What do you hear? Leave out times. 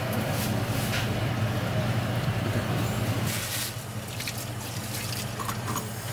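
Steady low machine hum of a kitchen background, with a few brief high clicks and rustles from handling on the board.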